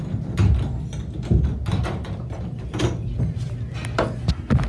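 Handling noise from a phone being moved about: scattered light knocks and rustles, with three sharper clicks in quick succession near the end.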